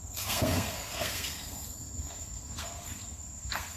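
Riverbank ambience: a steady high insect drone with a few light scuffs on rocks, and one brief louder sound about half a second in.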